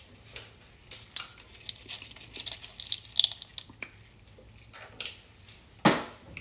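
Scattered light clicks, taps and rustling from a person handling things off to the side, with one sharper knock near the end.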